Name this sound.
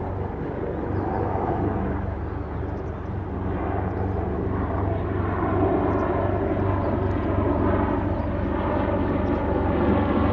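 engine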